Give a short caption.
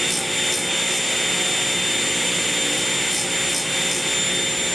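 Table saw running with a crosscut sled.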